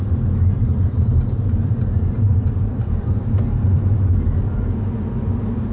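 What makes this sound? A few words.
car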